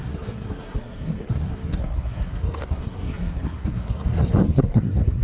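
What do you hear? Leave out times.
Wind buffeting the microphone on an open boat deck.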